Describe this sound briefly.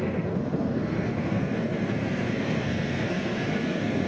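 Steady loud in-flight cabin noise of a Beriev Be-200 amphibious jet: its twin turbofan engines running and air rushing past, heard from inside the aircraft.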